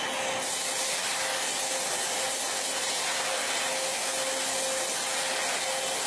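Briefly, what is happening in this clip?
CNC router running steadily while routing wood: a constant high whine from the spindle over an even rushing noise.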